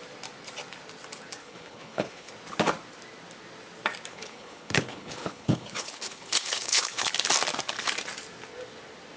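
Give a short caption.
Trading cards and plastic card holders being handled on a tabletop: scattered sharp clicks and taps.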